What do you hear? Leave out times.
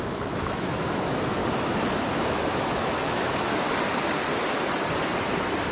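Sea surf breaking and washing over shoreline rocks close by: a steady rush of foaming water.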